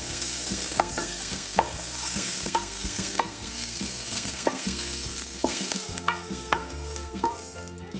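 Wooden spoon scraping and knocking hot sautéed peas and spinach out of a frying pan into a glass blender jar, with repeated sharp knocks over a steady sizzling hiss from the hot greens.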